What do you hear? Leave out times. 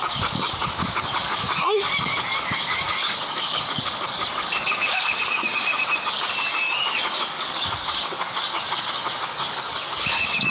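Small birds chirping and trilling.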